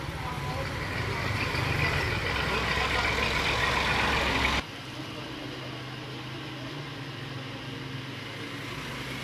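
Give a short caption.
Street traffic noise with motor vehicles running.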